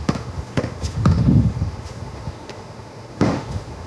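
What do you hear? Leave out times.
Basketball bouncing and striking on a concrete driveway: a handful of sharp smacks at irregular spacing, with dull low thumps in between.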